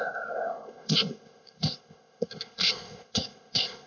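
About five sharp, separate clicks at uneven intervals, typical of a computer mouse being clicked.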